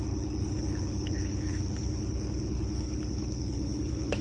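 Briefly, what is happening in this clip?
A steady, unchanging engine drone with an even low hum, over a steady high-pitched buzz. A few faint light clicks come through.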